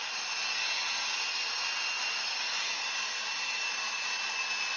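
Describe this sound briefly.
Rotary polisher with a foam buffing pad running steadily with a high whine, buffing polishing compound on a wooden car interior trim panel.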